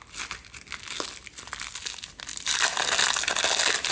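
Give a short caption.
Plastic piping bags crinkling as hands squeeze slime and foam-bead slime out of them.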